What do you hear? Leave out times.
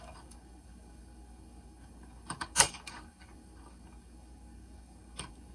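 Small plastic clicks and taps of fingers prying at a wire connector on a boombox's circuit board.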